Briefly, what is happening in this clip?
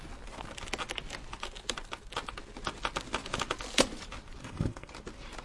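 Fingers digging into and tearing crisp, juicy watermelon flesh and rind: a dense run of wet crackles and snaps close to the mic, with a couple of sharper snaps.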